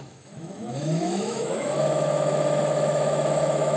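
A WM210V benchtop metal lathe is started with a click. Its motor and spindle whine rises in pitch over about a second and a half as the chuck spins up, then runs at a steady speed, turning the clamped rod for a runout check with a dial indicator.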